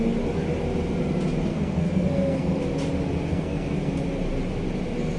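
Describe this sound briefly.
Interior running noise of a Scania Citywide CN280UB city bus under way: a steady engine and drivetrain drone with a whine whose pitch shifts a few times as the bus changes speed, and scattered light clicks and rattles from the cabin.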